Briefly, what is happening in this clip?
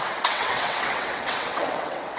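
Table tennis rally.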